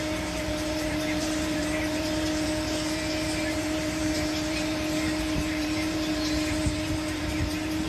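Steady machinery drone: a constant low hum with its overtone over a wide hiss, with one brief knock about six and a half seconds in.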